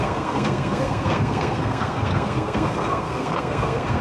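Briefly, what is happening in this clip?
A narrow-gauge train running along the line, heard from inside the leading passenger coach right behind the steam locomotive Corris Railway No 10. The wheels click over the rail joints amid the steady running noise of the coach.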